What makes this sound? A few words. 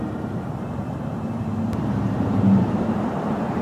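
car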